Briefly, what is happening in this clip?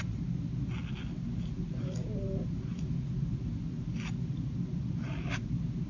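Ink pen strokes scratching on sketchbook paper.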